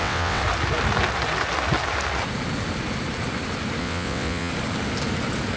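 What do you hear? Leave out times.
Steady rain falling on a camp tarp and tents as an even hiss.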